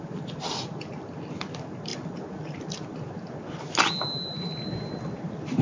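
A person chewing and slurping a mouthful of yakisoba noodles. About four seconds in, a high steady tone comes in and holds for about a second and a half, and near the end there are two loud, short sounds.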